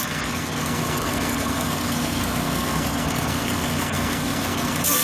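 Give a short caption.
A sawmill's saw runs with a steady machine hum and makes two cutting passes through a teak log.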